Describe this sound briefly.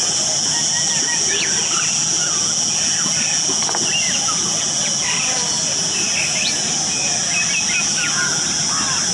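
Natural grassland ambience.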